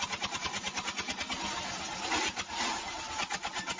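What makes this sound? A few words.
tractor engine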